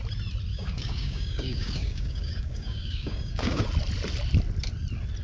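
Steady low rumble of a fishing boat on the water, with many short, high chirping bird calls over it and a couple of sharp knocks a little past halfway.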